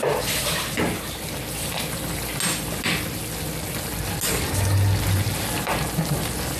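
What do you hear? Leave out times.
A pork, chicken-liver and chayote stir-fry sizzling in a frying pan over a gas flame.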